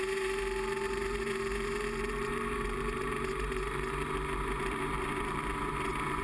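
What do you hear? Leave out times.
Datsun 260Z race car's straight-six engine pulling hard, heard from inside the cockpit, its pitch climbing steadily.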